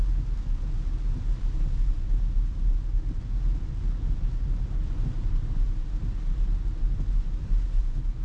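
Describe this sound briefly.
Steady low rumble of tyres on a wet road with a hiss of rain on the glass, heard inside the cabin of a Tesla electric car driving through a rainstorm.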